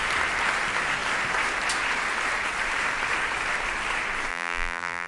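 Concert-hall audience applauding, dying away near the end.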